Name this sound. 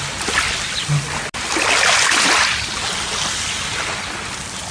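sea waves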